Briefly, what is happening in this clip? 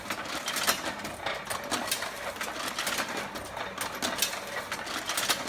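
Waite and Savile die stamping press running, a continuous clatter of sharp mechanical clicks from its moving arms and linkages.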